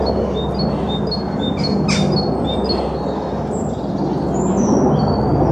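Small songbirds chirping, a rapid run of short high notes repeated all through, over steady low background noise; one sharp click about one and a half seconds in.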